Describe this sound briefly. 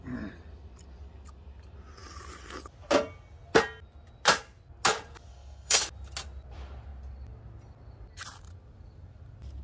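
Sharp metal clanks as a folding steel fire pit and its perforated grill plate are set in place.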